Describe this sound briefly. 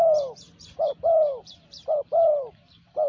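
Spotted doves cooing.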